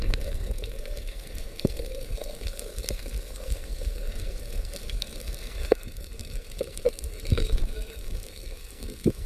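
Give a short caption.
Underwater sound picked up by a camera: a steady water hiss and bubbling.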